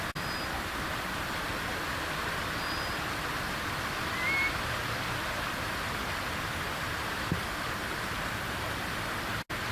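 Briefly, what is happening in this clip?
Small waves washing steadily over a shallow tidal mudflat.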